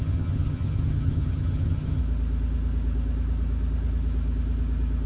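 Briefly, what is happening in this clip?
Toyota Supra RZ's twin-turbo 2JZ-GTE inline-six cold starting: a brief crank, and it fires right up into a loud fast idle.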